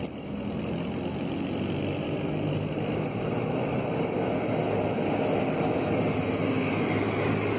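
A vehicle engine running steadily as a low, continuous rumble that grows gradually louder. No goat or sheep calls are heard.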